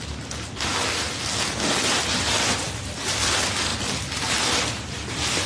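Cloth rustling as dupattas are rummaged through and handled, in a run of irregular short swells.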